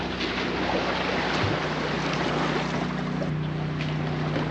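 A steady low engine hum, with water sloshing and splashing over it that is strongest in the first few seconds, and a few light knocks.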